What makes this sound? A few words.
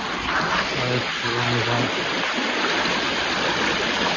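stream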